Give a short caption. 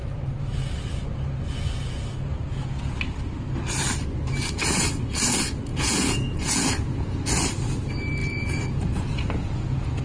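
Buckwheat soba noodles being slurped.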